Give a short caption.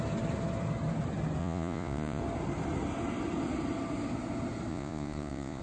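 Case IH 2388 Axial Flow combine harvester running under load while cutting barley: the steady sound of its six-cylinder turbocharged Cummins engine and threshing machinery.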